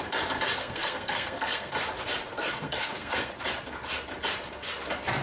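Hand ratchet wrench clicking in a quick, even run as it turns a Torx T40 bolt holding a motorcycle fuel tank.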